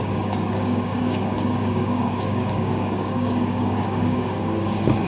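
Glitter slime squeezed and worked between the hands, giving scattered small sticky clicks, a few louder ones near the end, over a steady low hum.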